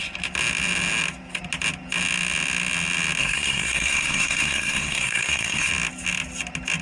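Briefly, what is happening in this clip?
Wire-feed (MIG) welder laying a weld on steel tubing.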